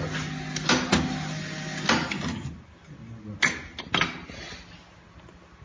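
Semi-automatic round-bottle labeling machine running with a steady motor hum and a few sharp clicks, the hum stopping about two and a half seconds in. Two more sharp clicks follow about a second later.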